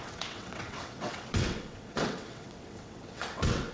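A light ball thrown against an indoor wall and caught in wall-ball reps: two sharp thuds about two seconds apart, with fainter knocks between them.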